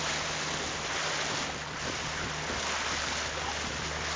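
Inflatable boat under way at sea: water rushing and splashing along the hull, with a steady low motor hum underneath and wind buffeting the microphone.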